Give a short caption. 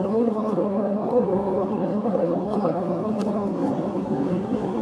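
Steady jet-engine and rolling noise of an Airbus A320 heard from inside the passenger cabin as the aircraft moves along the runway, an even, loud rush with no clear rise or fall.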